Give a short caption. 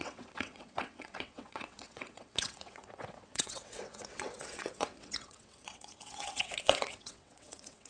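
A person biting into and chewing sauced chicken (Goobne Mala Volcano wings and drumstick), a dense, irregular run of small sharp clicks from the mouth and food.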